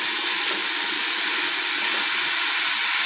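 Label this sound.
frying eggs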